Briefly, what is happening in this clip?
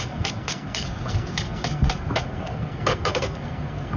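Hands working twine around the bamboo slats of a crab trap: scattered small clicks and rustles of the wood and string over a steady low rumble.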